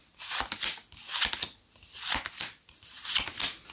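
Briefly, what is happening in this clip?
Pokémon trading cards and their booster-pack wrapper being handled.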